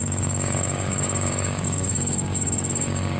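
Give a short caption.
Insects chirring in a steady, finely pulsing high trill over a low steady hum.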